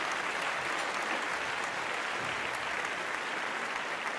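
Steady applause, many hands clapping at an even level.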